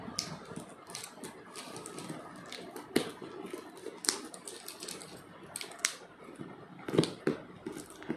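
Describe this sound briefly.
Scissors snipping and brown packing tape crackling as a taped parcel is cut open and handled: irregular clicks and snaps.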